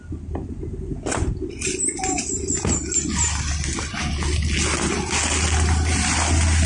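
Footsteps through dense fern undergrowth, fronds and leaves rustling as they brush past, with a couple of sharp snaps in the first three seconds. The rustling grows steadier and louder from about two seconds in.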